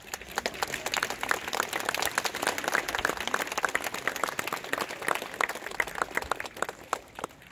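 Crowd applauding: dense hand clapping that starts abruptly and dies away near the end.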